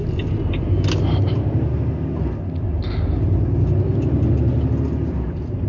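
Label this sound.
truck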